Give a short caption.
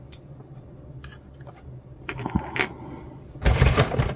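Spring clamps and plastic model parts being handled on a workbench while the glued wing halves are clamped: scattered light clicks and ticks.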